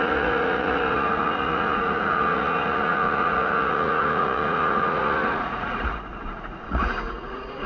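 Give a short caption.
Jawa 50 single-cylinder two-stroke racing moped engine held at high, steady revs under full throttle, heard onboard.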